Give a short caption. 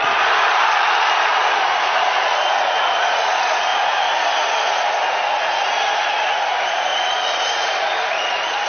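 Tennis ball struck and bouncing in a rally, heard as sharp pops over crowd voices and calls.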